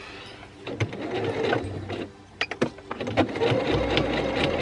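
Pfaff Quilt Ambition 2.0 sewing machine stitching a seam through several layers of fabric. It runs in short starts and stops, then more steadily over the last two seconds.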